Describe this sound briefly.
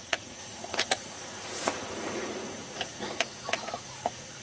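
Scattered sharp clicks and brief rustles of camera handling as the camera is swung round, over a faint steady hiss of quiet woods.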